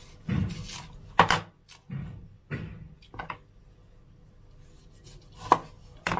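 Knife cutting cauliflower florets off the head on a plastic cutting board: about seven short cuts, each with the blade tapping the board. There is a pause of about two seconds before the last two cuts.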